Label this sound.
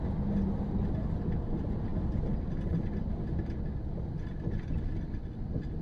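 vehicle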